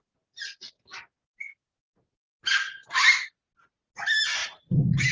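A dog barking: about seven short barks in small groups, with a low rumble near the end.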